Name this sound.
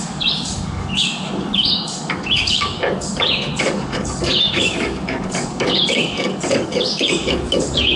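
bird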